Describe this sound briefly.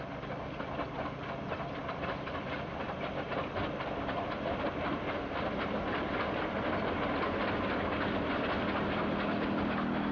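Steam locomotive running on the line, its steam exhaust and wheels clattering in a continuous din.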